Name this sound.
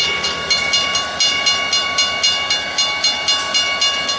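crossing bell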